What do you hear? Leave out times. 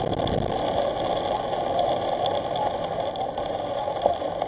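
Car driving on a wet road in heavy rain, heard from inside the cabin through a dashcam.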